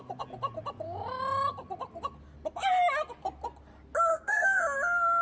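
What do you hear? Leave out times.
A man imitating a chicken with his voice.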